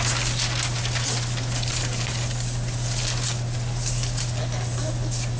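Sheets of paper rustling and crackling in many short, irregular bits as several children turn and shuffle their script pages, over a steady low hum.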